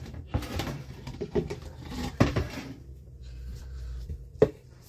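Kitchen clatter of pots and glass canning jars being handled and set down, a run of knocks with two sharper clacks about two and a half and four and a half seconds in.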